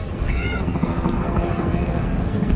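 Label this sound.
aircraft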